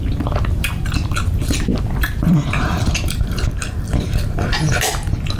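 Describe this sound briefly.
Close-miked wet eating sounds of saucy seafood eaten by hand: smacking, sucking and chewing. Many short sharp clicks and smacks are scattered throughout.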